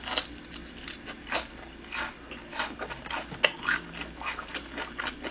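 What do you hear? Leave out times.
Close-miked crunching and chewing of a breaded fried shrimp.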